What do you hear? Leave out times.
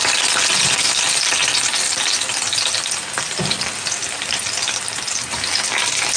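Karaage chicken pieces shallow-frying in a small amount of oil.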